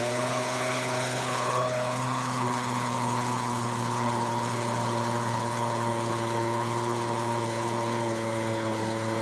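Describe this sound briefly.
Two-stroke handheld leaf blower engine running steadily at an even speed. It is fuelled with straight gasoline and no mix oil, so the engine is running without lubrication.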